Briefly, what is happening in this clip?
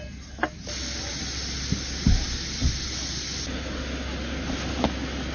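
Water poured from a plastic bottle into a metal camping kettle.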